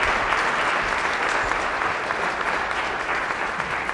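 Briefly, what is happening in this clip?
Theatre audience applauding.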